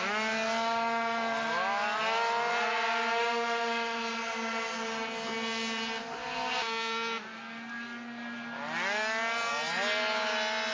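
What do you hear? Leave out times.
Several small racing scooter engines running at high revs. Their pitch repeatedly drops off and climbs again as they slow for corners and accelerate out, with more than one engine heard at once. A steady low hum runs underneath.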